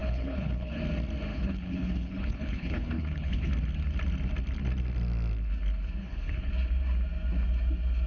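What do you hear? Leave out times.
Sand rail buggy engine running with its pitch shifting as it drives up a dune.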